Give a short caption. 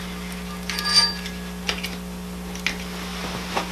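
A knife blade works along the spine of a skinned whitetail deer carcass to free the backstrap. Scattered small clicks and scrapes of the blade on bone and tissue.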